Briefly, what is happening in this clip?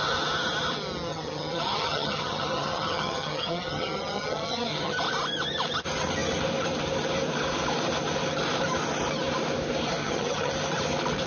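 50 W fiber laser engraving machine running as it engraves steel gun parts, a steady high-pitched whine with several held tones, and in the first stretch the pitch sweeps up and down as the beam scans.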